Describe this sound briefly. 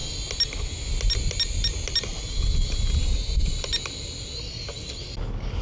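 Syma X5C toy quadcopter's propellers making a high, slightly wavering whine with scattered sharp clicks. There is a low rumble of wind on the microphone.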